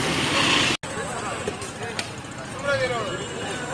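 Outdoor street background noise with a few faint spoken words, broken by a momentary dropout about a second in.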